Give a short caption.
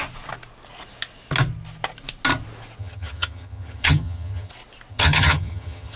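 Irregular clicks, clacks and knocks of plastic spring clamps and one-handed bar clamps being handled, set and laid down on a steel worktable around a glued-up wooden casting pattern.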